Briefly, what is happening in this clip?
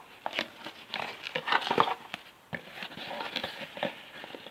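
A small corrugated cardboard box handled and pulled open by hand.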